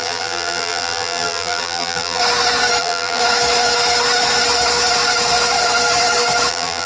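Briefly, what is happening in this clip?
Electric stand mixer running at a steady speed, its flat beater turning through thick chocolate chip cookie dough in a steel bowl, with a constant motor whine.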